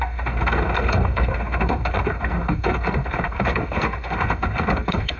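Light drizzle tapping on the car roof, heard from inside the cabin: faint, irregular small ticks of raindrops, with a few sharper taps near the end.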